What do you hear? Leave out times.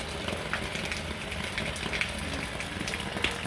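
Heavy rain falling: a steady hiss dotted with the sharp taps of drops striking close by.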